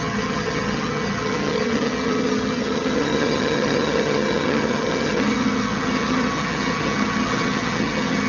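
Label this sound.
boat motor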